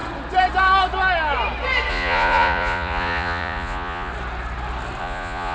government dispatched police to deal with students, Protest, University students gathered to protest the government, Occupied Executive Yuan
Riot police in violent protests expelled students, All people with a strong jet of water rushed, Riot police used tear gas to attack people and students
Binaural recordings
Taipei City, Taiwan, 24 March 2014